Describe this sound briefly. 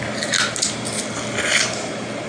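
Soft, scattered clicks and crackles of someone eating snow crab.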